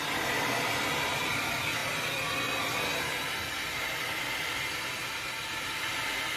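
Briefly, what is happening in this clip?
Handheld gas torch flame hissing steadily as it heats copper pipe joints on a brass shower diverter valve for soldering.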